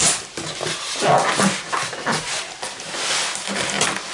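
Cardboard scraping and rubbing as a boxed iMac is worked out of its tight-fitting shipping carton, with a few short, low grunts of effort about a second in.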